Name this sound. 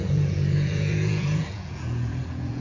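airliner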